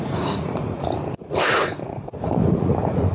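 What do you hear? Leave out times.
Close-up licking and chewing noises as a kitten nibbles and grooms at a golden retriever puppy's head, with soft breathing between them.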